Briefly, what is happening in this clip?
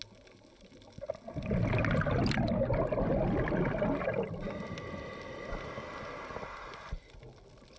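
Scuba diver breathing through a regulator, recorded underwater.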